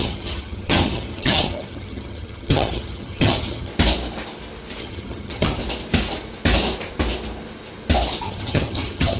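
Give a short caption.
Boxing gloves striking a double-end bag in quick combinations of two to four hits, with brief pauses between flurries.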